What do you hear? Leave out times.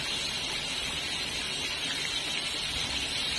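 Flour-coated chicken pieces deep-frying in hot oil, a steady sizzle of bubbling oil.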